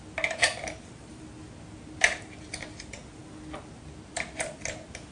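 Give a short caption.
AA rechargeable batteries being pushed and clicked into the plastic slots of a Duracell Value Charger.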